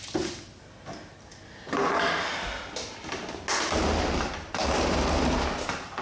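Handling noises from a fully automatic coffee machine being turned around and slid on a stone worktop: a few scrapes and bumps of its plastic housing, the longest about four seconds in.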